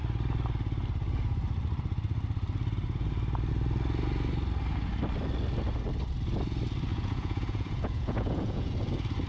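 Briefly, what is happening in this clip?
Royal Enfield Scram 411's single-cylinder engine running at low speed over rough ground.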